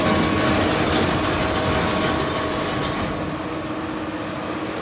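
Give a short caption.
Model 760 plastic film shredder running.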